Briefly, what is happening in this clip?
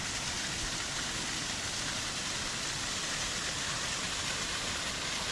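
Rushing water of a small rain-fed waterfall cascading down roadside rocks, a steady even noise.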